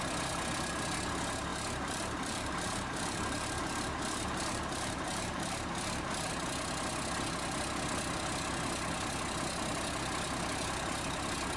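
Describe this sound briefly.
Ford TW-25 tractor's turbocharged six-cylinder diesel running steadily with no exhaust fitted, so the engine sounds loud and raw; the turbo is worn and due for reconditioning.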